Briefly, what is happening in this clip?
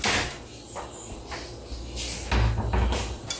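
A plate being fetched from a kitchen cupboard: cupboard door and plates knocking.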